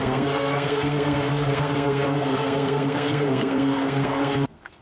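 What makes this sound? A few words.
woodworking tools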